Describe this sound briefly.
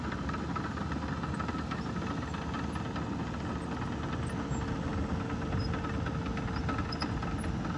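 Komatsu D51PXi crawler dozer's diesel engine running steadily under load as it pushes and grades dirt.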